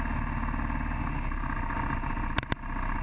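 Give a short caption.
Cruiser motorcycle engine running steadily at road speed under heavy wind noise over a bike-mounted camera's microphone, with a few brief knocks.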